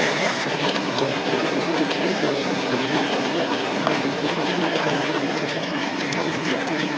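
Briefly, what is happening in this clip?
Steady rush of running water at a trout pond.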